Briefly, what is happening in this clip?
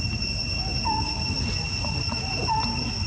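Steady high-pitched drone of forest insects.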